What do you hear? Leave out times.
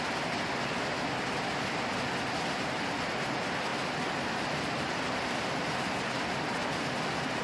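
Heavy rain pouring steadily onto a corrugated metal roof, a dense, even hiss with no let-up.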